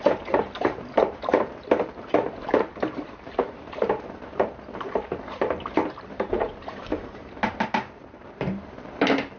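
Milky water being stirred in a plastic bucket with a wooden stick: quick, regular sloshing and scraping strokes, about two to three a second.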